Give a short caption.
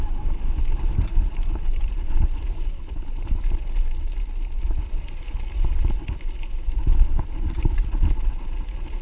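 Mountain bike riding along a dirt road, heard through a handlebar-mounted camera: a steady low rumble from the tyres and frame on the rough surface, with frequent knocks and rattles as the bike jolts over bumps.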